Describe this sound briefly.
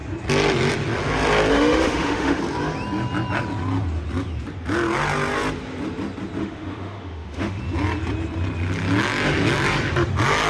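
Bakugan Dragonoid monster truck's supercharged V8 revving hard in three bursts.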